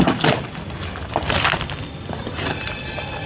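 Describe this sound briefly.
Courier packaging being cut and torn open.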